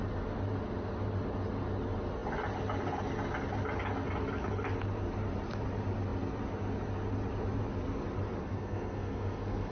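A steady low mechanical hum, with a stretch of irregular gurgling about two and a half to four and a half seconds in: the bubbling of a hookah's water base as smoke is drawn through it.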